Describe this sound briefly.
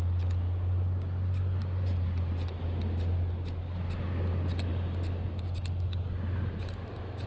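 Wind buffeting the microphone with a steady low rumble, over many short, sharp scrapes of a steel striker run down a ferro rod to throw sparks onto a fire starter.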